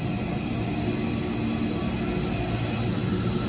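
Hankyu electric commuter train starting to pull away from the platform: a low rumble with a steady electric hum of several held tones, growing slightly louder as it gets moving.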